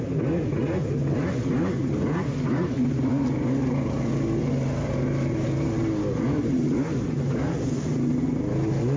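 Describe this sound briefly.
Stand-up jet ski engine running hard under throttle.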